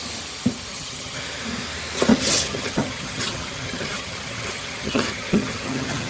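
Chopped greens being scraped by hand off a large metal tray into a cooking pot: scattered light taps and knocks of the tray on the pot, loudest in a cluster about two seconds in.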